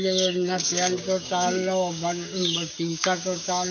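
A man's voice talking, with a steady hiss of recording noise under it.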